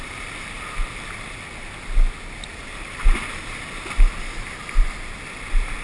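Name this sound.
footsteps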